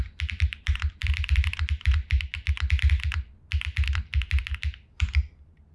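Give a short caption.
Fast, continuous typing on an Owlab QK60 60% mechanical keyboard with stock, factory-lubed QTUO Strawberry Shortcake switches, a POM plate, PE and plate foam, and GMK keycaps: a dense clatter of keystrokes with a few brief pauses.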